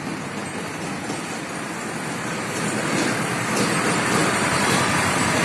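Diesel engine of a JCB backhoe loader running as the machine moves, growing steadily louder.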